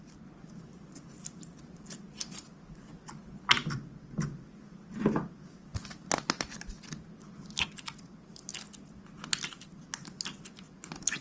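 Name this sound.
slime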